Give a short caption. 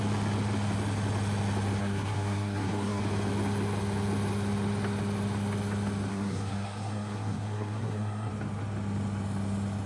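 CAT D6R XL bulldozer's diesel engine running steadily as it clears brush.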